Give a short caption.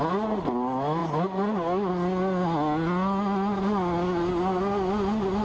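Yamaha YZ125 single-cylinder two-stroke engine heard from the bike while riding a motocross track.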